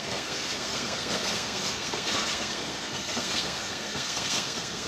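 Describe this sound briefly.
Passenger train coach wheels running fast on the rails, a loud steady rumble with clickety-clack, echoing in a tunnel.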